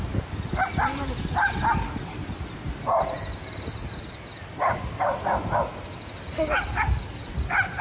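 A dog barking in short runs of one to four barks, a run every second or two.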